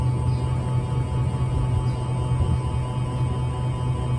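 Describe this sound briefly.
Steady low electrical hum at an even level, with a faint steady higher tone above it.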